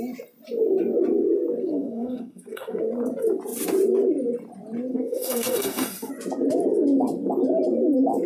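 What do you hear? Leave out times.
A loft full of domestic pigeons cooing, many birds at once in a continuous, overlapping low cooing, with a few brief sharp clatters among them.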